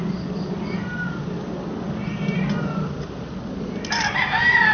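A drawn-out animal call of about a second and a half comes near the end, starting sharply, over a steady low hum. A few brief high chirps come earlier.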